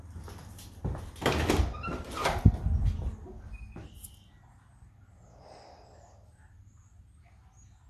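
A door being opened: a cluster of knocks and rattles lasting about two seconds, with one deeper thud in the middle.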